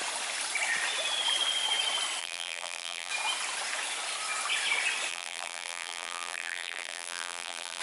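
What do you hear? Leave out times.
Small, shallow forest stream babbling, with birds calling over it.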